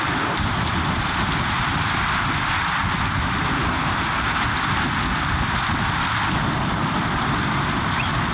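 Steady rushing outdoor background noise with a low rumble. A faint, rapid, high-pitched ticking trill starts about half a second in.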